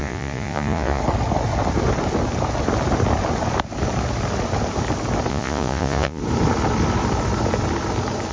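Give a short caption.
Wind buffeting the microphone of a boat running fast across a lake, over the steady run of the boat's engine and the hull pushing through chop.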